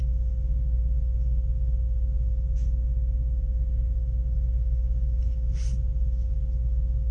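A steady low electrical hum with a faint steady higher tone above it, and a few faint brief rustles as the microphone and its coiled cable are handled, the clearest about five and a half seconds in.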